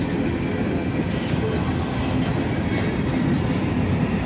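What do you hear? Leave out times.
Cars of a long mixed freight train (covered hoppers, flatcars, gondolas) rolling past close by: steady noise of steel wheels on the rails.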